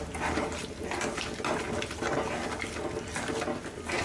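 A ladle mashing and stirring thick cooked horse gram in a pressure cooker, scraping and knocking against the pot, with one sharper knock about one and a half seconds in.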